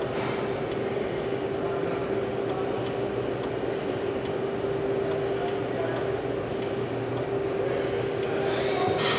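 Handheld plastic welder running against a plastic tank, a steady hum with an even hiss, broken by light clicks every second or so.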